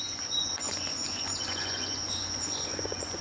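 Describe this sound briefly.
An insect trilling in one steady, unbroken high tone.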